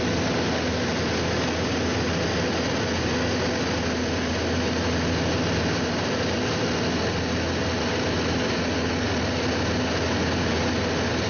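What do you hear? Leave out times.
Steady cabin noise of an aircraft in flight, heard from inside through the window seat.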